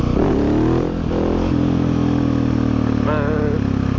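Husqvarna 701 Supermoto's single-cylinder engine accelerating, its pitch climbing for about a second, then running at a steady pitch. The rider says the exhaust doesn't sound right and needs a repack.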